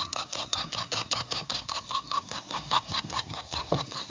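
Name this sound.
fork whisking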